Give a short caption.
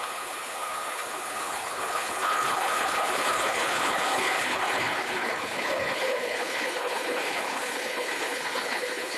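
A convoy of Class 66 diesel-electric freight locomotives passes, their two-stroke V12 engines running with a steady drone.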